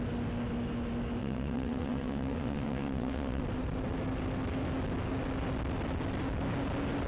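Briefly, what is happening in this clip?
Onboard sound of an FPV model aircraft in flight: loud wind rush on the camera's microphone under a steady motor drone that wavers slightly in pitch.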